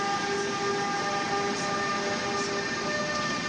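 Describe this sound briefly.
Several coupled electric locomotives passing close by, with a steady electric whine over the rumble and clatter of wheels on the rails and occasional sharp clicks.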